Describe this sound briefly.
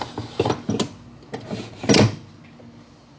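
Air fryer basket being handled and slid shut: a series of plastic clicks and knocks.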